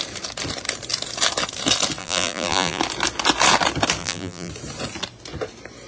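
Foil wrapper of a Panini Prizm basketball card pack being torn open and crumpled, a dense crackling that is loudest for a couple of seconds in the middle, then dies down as the cards come out.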